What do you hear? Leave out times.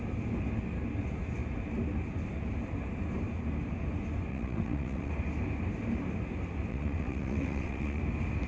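JR 221 series electric train running, heard from on board.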